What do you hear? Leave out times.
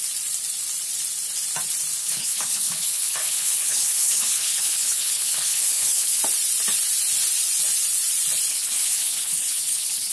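Chicken strips and garlic cloves sizzling in hot oil in a wok as the garlic is fried until fragrant, a steady hiss.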